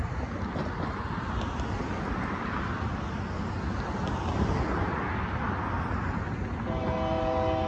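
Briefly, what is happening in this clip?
Cars driving over the crossing, with tyre and engine noise building.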